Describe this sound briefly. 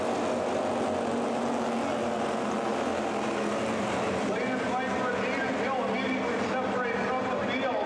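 A pack of slingshot race cars racing on a dirt oval: several small engines running hard together in a steady, loud drone.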